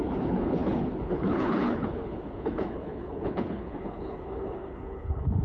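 Joetsu Shinkansen train running away along the tracks, its rumble fading, with a few sharp clacks of wheels over rail joints in the first few seconds and a low thump near the end.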